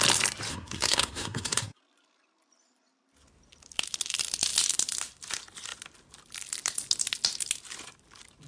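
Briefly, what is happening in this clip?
Hands squeezing, kneading and pressing slime, giving runs of quick wet clicks and pops as air pockets burst.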